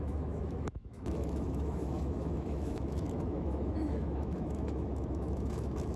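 Steady drone of an airliner cabin in flight, jet engine and airflow noise, with faint crinkling of a crisp packet being handled. The drone drops out briefly about a second in.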